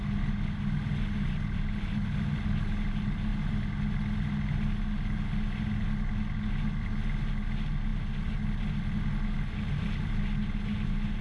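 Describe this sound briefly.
Harley-Davidson Dyna Fat Bob's V-twin engine running steadily, heard through a camera mounted on the motorcycle, with no clear revving or gear changes.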